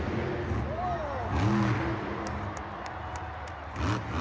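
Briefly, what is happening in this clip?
Grave Digger monster truck's supercharged engine revving hard as it drives the dirt course, its pitch rising and falling.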